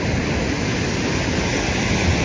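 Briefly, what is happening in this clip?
Machine-made waves breaking and washing through a surf wave pool.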